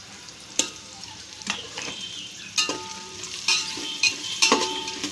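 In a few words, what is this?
frying food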